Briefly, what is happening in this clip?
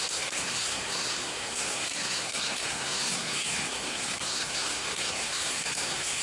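Scissors snipping through paper in a run of short, irregular cuts, faint.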